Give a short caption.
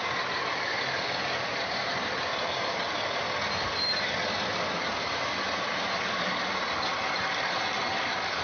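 Model railway trains running round a layout: the steady whir of small electric loco motors and wheels rolling over the track.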